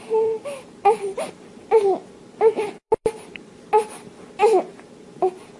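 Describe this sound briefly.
A young baby crying.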